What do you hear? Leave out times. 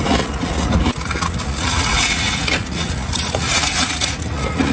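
White, snow-like frozen ice being bitten off and chewed: a dense, unbroken run of crisp crunches and crackles.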